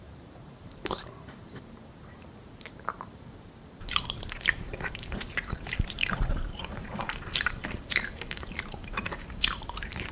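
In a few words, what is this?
chewing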